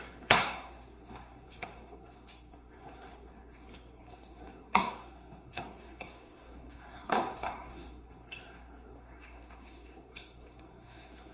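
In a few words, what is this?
cutlery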